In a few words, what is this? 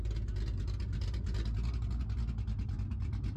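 car engine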